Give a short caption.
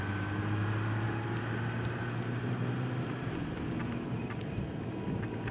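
Jeep Gladiator Mojave pickup driving fast on loose desert sand, its engine running under load with the pitch rising and falling as it accelerates and eases off, over a rushing noise from the tyres and scattered ticks.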